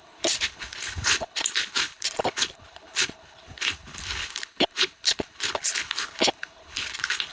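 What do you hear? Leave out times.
Hands kneading, folding and squeezing glossy slime, making many irregular sticky clicks, crackles and pops. A faint steady hum runs underneath.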